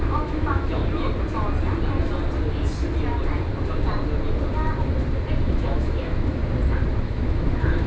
114台灣台北市內湖區 - Neihu Line (Taipei Metro)
from Huzhou Station to Taipei Nangang Exhibition Center Station, Binaural recordings, Sony PCM D50 + Soundman OKM II